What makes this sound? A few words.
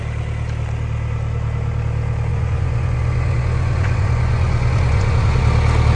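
skid steer engine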